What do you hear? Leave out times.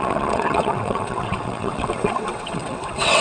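Scuba diver breathing through a regulator underwater: a short hissing inhale.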